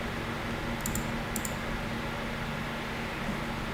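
A few faint computer mouse clicks, two close together about a second in and another about half a second later, over a low steady hum from the microphone.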